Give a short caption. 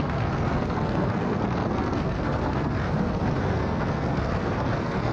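Sport motorcycle cruising at highway speed: heavy, steady wind rushing over the microphone, with the bike's engine and road noise running underneath.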